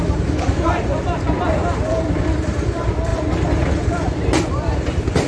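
Steady low rumble of an idling vehicle engine under people talking, with a sharp knock about four seconds in.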